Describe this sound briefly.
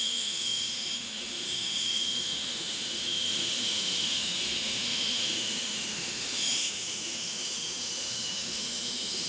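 Large CNC lathe's boring tool cutting the bore of a heavy steel workpiece.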